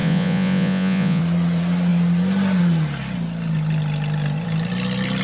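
Ferrari sports car's engine running steadily, with a brief rise and fall in pitch about two and a half seconds in.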